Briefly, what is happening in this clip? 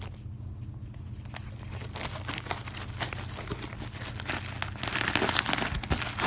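Hands opening a shipping package: crinkling and tearing of a padded mailer and the paper and plastic wrapping inside, in irregular bursts with a couple of quieter pauses.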